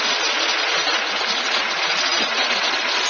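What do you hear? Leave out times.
Heil automated side-loader garbage truck running, its engine and the hydraulics of its lifting arm as the arm empties a wheelie cart and sets it back down.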